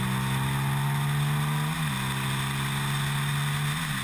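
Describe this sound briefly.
Onboard sound of a sport motorcycle's engine at speed on a racetrack.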